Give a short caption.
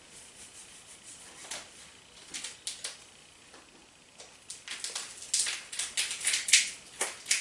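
Small plastic bag of glitter crinkling and crackling in the fingers as it is worked at to get it open.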